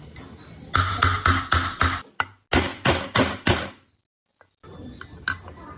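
About ten sharp, ringing metal strikes, roughly three a second, as the hub of a ring air blower's bladed impeller is hammered down onto its motor shaft. A few faint small clicks follow near the end.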